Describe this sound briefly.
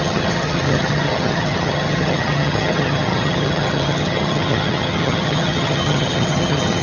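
Steady low hum of the rolled-ice-cream machine's refrigerated cold plate running. A few sharp taps and clicks come from a cardboard box being handled over the metal plate.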